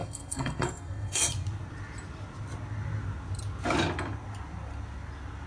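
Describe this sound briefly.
Metal spoon clinking and scraping against a stainless steel bowl while mixing grated potato, cabbage and carrot.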